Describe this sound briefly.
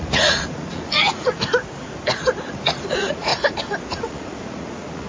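A person coughing.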